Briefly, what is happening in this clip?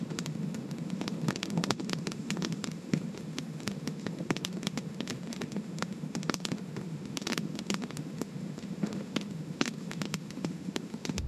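Wood campfire crackling, with frequent sharp pops and snaps over a steady low hiss.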